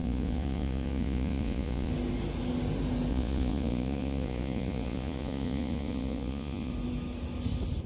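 LNER InterCity 225 train, a Class 91 electric locomotive hauling Mark 4 coaches, pulling away with the coaches running past close by: a loud steady rumble of wheels on rail with a low hum. A brief high-pitched burst comes about seven and a half seconds in.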